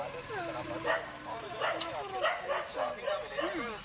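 A young child's high voice making short wordless calls that slide up and down in pitch, yelping rather than speaking.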